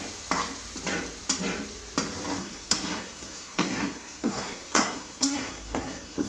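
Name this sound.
spatula stirring pan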